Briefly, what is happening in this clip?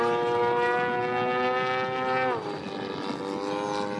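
Engine and propeller of a large radio-controlled 3D aerobatic airplane in flight.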